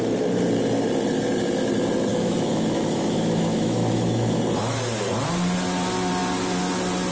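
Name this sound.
chainsaw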